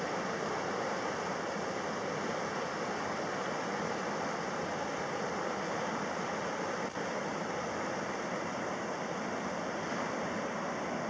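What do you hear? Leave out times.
River rapids rushing over rocks: a steady, even roar of white water.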